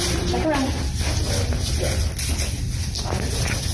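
A person's voice briefly, a little after the start, over a steady low background rumble, with two faint clicks late on.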